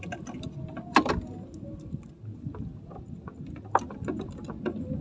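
A run of small clicks and taps from hands handling fishing tackle in a wooden boat, with two sharper knocks about a second in and again about four seconds in.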